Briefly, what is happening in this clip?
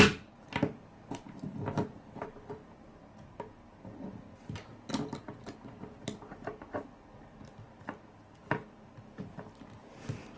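K'nex plastic rods and connectors being handled and clicked together, a run of irregular small clicks and rattles with a few sharp, louder snaps as pieces lock into place.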